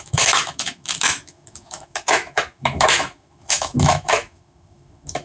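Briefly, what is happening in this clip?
Plastic case of a laptop battery pack being pried apart along its seam with a hawkbill knife blade: irregular sharp clicks and cracks as the plastic seam gives, in quick clusters with short pauses between.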